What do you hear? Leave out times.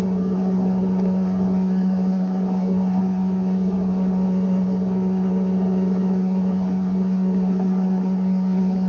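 Steady cabin drone inside a taxiing Bombardier CRJ-200, its two rear-mounted CF34 turbofans at low power, with a strong unbroken low hum.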